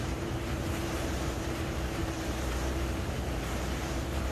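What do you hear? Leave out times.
Fishing boat's engine running steadily under way, over the rush of water from the wake and wind on the microphone.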